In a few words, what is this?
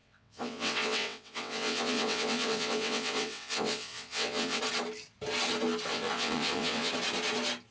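scraping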